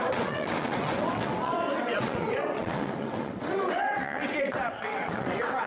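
Spectators' voices shouting and talking over one another, broken by several thuds of wrestlers' bodies hitting the ring mat.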